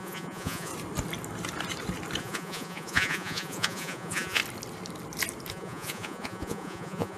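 Hands rubbing a wet spice paste over whole sardines in a steel plate: soft, irregular squelching and clicking, loudest a little past the middle.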